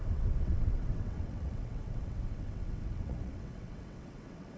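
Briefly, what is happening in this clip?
Wind buffeting the camera microphone, a low gusty rumble that swells and fades.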